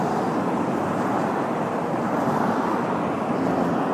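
Steady city street noise of road traffic, an even hum with no single vehicle or event standing out.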